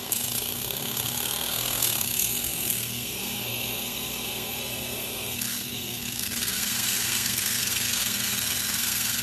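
Gasparin CO2 model engine running with a mechanical rattle. Its speed wavers for a few seconds, then steadies, as a finger knocks its fuel line and upsets the RPMs.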